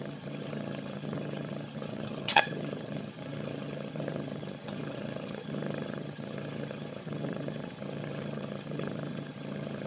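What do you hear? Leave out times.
Cats purring steadily as a mother cat nurses her kittens.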